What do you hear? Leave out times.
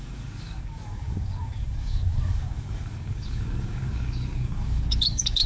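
A caged small finch singing.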